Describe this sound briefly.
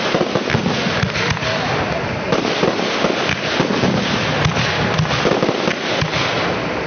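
Aerial fireworks shells bursting in a rapid, continuous barrage.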